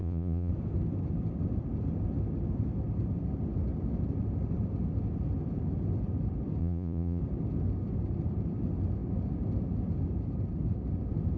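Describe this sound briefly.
Airbus A321-200 twin turbofan engines at full takeoff thrust, heard inside the cabin as a loud, steady, deep rumble during liftoff and initial climb.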